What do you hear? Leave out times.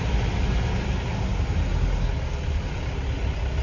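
Jeep engine running and its body jolting as it drives over a rough dirt track.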